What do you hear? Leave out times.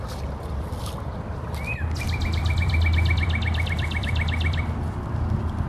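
A bird's rapid trill.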